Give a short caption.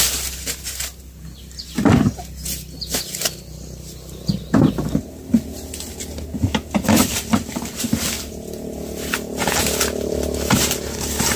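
A blade chopping sugarcane stalks.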